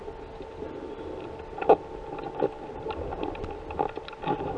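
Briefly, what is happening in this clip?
Muffled underwater sound heard through an action-camera housing: rushing, gurgling water under a steady hum of several tones, with scattered clicks.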